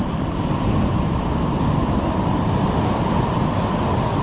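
Steady rushing noise of wind buffeting the microphone over surf on the shore, heaviest in the low rumble.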